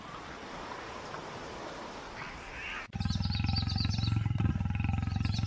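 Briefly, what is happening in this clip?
A run of separate animal sounds with short gaps between them. It opens with dolphin click trains.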